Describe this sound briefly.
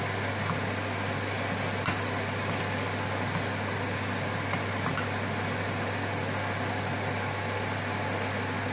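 Wooden spoon stirring chickpeas and diced potato in a frying pan, giving a few light knocks against the pan, over a steady hum and hiss.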